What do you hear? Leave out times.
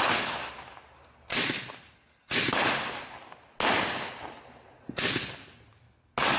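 Roman candle firing shot after shot.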